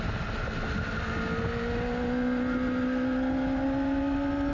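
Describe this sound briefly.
Onboard sound of a sports motorcycle's inline-four engine at speed on a racetrack, over heavy wind rush.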